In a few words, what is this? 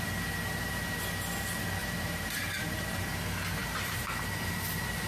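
hole punch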